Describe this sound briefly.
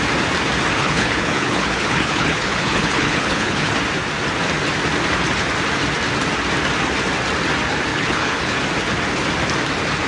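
Steady rain falling: an even, unbroken hiss with no single drops or knocks standing out.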